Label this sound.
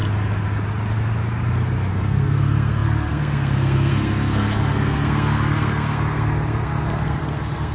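crossing bell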